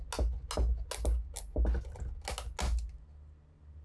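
Sharp wooden clicks and knocks, about a dozen at uneven spacing, as a broken piece of an old wooden case is handled; they stop about three seconds in.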